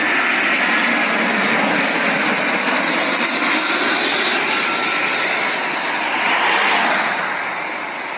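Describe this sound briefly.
easyJet Airbus A320 jet airliner on final approach, gear down, passing low overhead.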